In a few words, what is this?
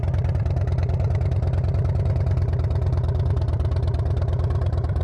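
motorcycle engine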